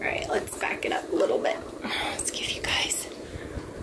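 A woman whispering softly in short phrases.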